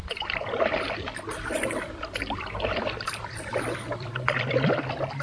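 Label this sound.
water splashing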